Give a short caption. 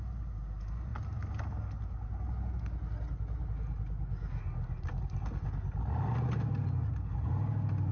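Off-road competition 4x4 truck engine running.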